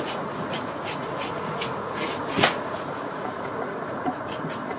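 Hands rolling a log of soft semolina dough filled with date paste on a tabletop: soft, repeated rubbing and patting. There is one sharper tap about two and a half seconds in.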